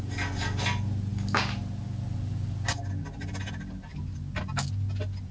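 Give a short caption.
Light clicks and scrapes of hands fitting parts onto a metal lathe bed extension.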